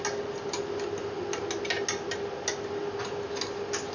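Irregular light clicks and taps of sensor connectors and fittings being handled on a truck engine on a test bench, about two a second, over a steady background hum.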